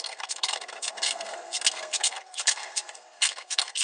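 Cheap plastic packing tape being pulled off the roll and pressed onto a cardboard box: a run of many short, sharp ripping rasps.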